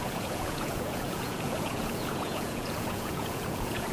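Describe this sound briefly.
River water flowing steadily along a pebble bank, a continuous even wash of water noise.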